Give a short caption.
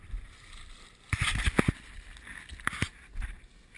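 Stream water running, with sharp knocks and rustling from line and fish handling.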